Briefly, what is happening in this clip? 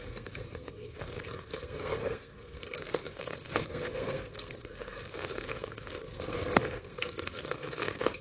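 Dry blocks of multani mitti (fuller's earth) being crumbled by hand, with crackling and many small clicks as chunks and powder drop into a terracotta clay pot.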